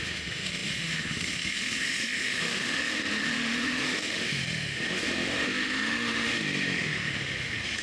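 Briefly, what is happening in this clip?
Motocross dirt bike engine heard from the rider's onboard camera, revving up in repeated rising sweeps and dropping back between them as the rider accelerates, shifts and rolls off. A steady high rush sits over it the whole time.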